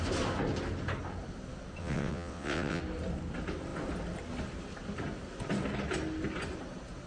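Hyundai 290 excavator's diesel engine and hydraulics running steadily under working load, with several sharp knocks and clatters of broken masonry rubble as the bucket dumps into the truck and digs into the debris pile.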